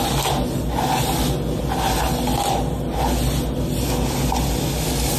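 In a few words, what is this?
hairbrush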